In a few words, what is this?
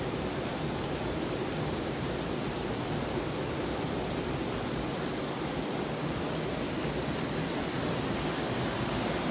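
stream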